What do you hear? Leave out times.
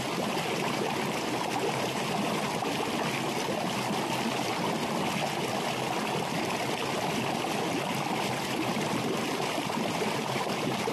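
A rocky stream flowing steadily, its running water the only sound.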